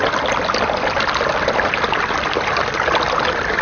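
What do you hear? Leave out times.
Small stream of water running over stones, a steady babbling trickle with many tiny splashes and no pauses.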